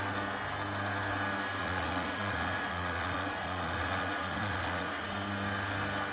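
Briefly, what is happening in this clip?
Proxxon DH 40 miniature thickness planer running steadily as a small board feeds through it: an even motor hum with a regular pulsing.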